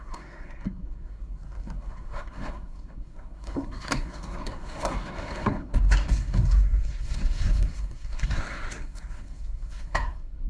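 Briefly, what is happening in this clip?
Scuffling, rustling and quick taps as a green-cheeked conure tussles and pecks at a hand-held budgie figure, its beak and feet scraping on the wooden shelf.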